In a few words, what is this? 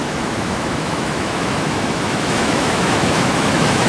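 ocean waves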